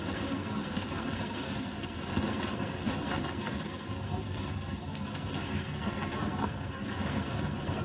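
Steady rushing rumble and rattle from GoPro footage of a mountain-bike ride, played through the TV's speakers.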